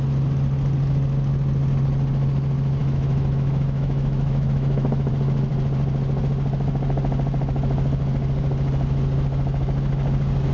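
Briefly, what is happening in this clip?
Robinson R44 Raven II helicopter in flight, heard from inside its cabin: a loud, steady drone of its Lycoming IO-540 six-cylinder engine and rotors, with one strong low hum that does not change.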